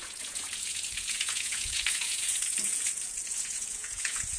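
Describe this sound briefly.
Water from a hose gushing and splashing while a solar water heater's tank is flushed out with water pressure.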